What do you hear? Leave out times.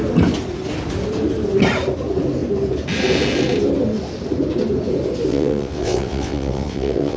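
Homing pigeons cooing in the loft, many low overlapping coos throughout.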